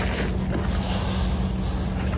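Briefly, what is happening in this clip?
Cardboard shipping box being opened and plastic air-pillow packing rustling and crinkling as hands dig into it, over a steady low hum.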